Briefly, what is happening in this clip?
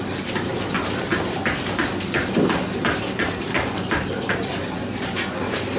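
Bare feet landing on an exercise mat over a hard floor during high knees and mountain climbers.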